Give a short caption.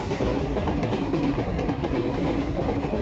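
A train passing close by.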